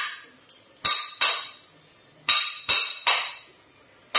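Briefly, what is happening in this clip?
Dishes and cutlery clattering and clinking as they are handled on a kitchen counter, in irregular clusters of sharp knocks, some of them ringing briefly.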